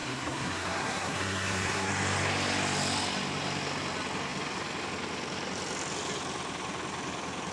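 Caterpillar 428C backhoe loader's four-cylinder diesel engine running, its note rising and growing louder about one and a half seconds in, then easing back to a steadier run.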